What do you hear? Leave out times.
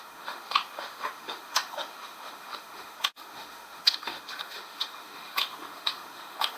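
Close-miked eating sounds: wet chewing and lip smacking on fried beef tripe and rice, a dense, irregular run of sharp smacks and clicks.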